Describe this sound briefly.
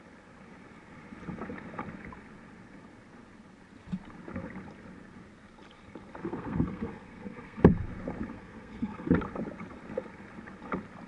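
Kayak paddling in calm water.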